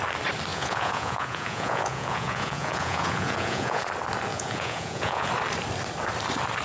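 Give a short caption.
Footsteps crunching and swishing through tall dry grass and brush, in irregular steps.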